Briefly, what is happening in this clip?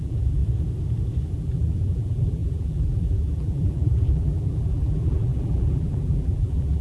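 Low, steady rumble of a car driving on a snow-covered road, heard from inside the cabin.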